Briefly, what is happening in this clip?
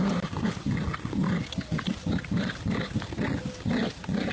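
Dogs growling in play while tugging on a toy.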